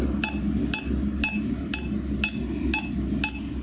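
Smartphone metronome app ticking steadily at 120 beats per minute: two sharp, bright clicks a second.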